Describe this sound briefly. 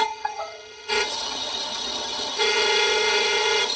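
Recorded traffic sound played through a loudspeaker: car horns honking over a steady traffic background. It opens with a quick run of about nine short toots.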